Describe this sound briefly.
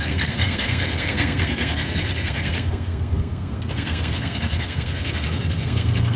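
Graphite pencil shading on paper: a quick back-and-forth wrist stroke making a steady scratchy rubbing, with three brief pauses as the pencil lifts.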